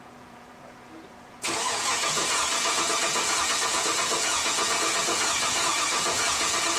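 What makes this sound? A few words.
engine cranking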